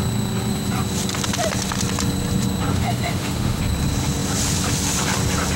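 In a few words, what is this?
animal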